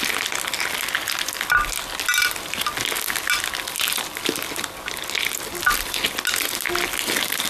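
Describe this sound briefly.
Hands kneading and squeezing thick pink slime mixed with candy pieces: sticky squishing with irregular crackles and pops.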